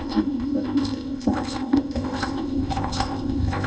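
A deep-well hand pump being worked by its long handle, its mechanism clicking and clanking in a quick repeating rhythm over a steady hum.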